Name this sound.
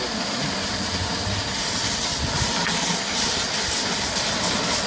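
model steam locomotive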